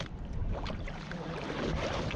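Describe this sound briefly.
Water splashing and sloshing against the side of a small boat as a freshly caught tuna is held over the gunwale at the waterline to bleed out.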